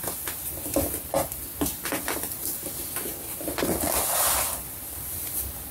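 A dried block of baking soda snapping and crumbling between fingers: several sharp, crisp cracks in the first two and a half seconds, then a softer gritty crunch about four seconds in as fingers rub through the crumbled powder.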